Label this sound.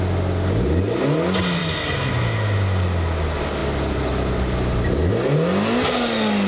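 car engine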